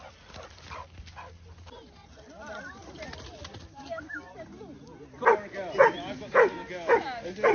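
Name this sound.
dog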